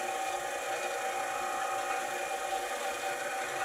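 Label web drive machine running steadily, pulling the label web past the sensor: an even whir made of a few steady tones over a hiss.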